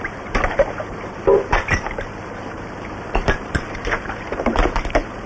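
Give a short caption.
An irregular series of sharp knocks and clacks, some in quick clusters, with a few brief scraping noises between them, over a faint steady hum.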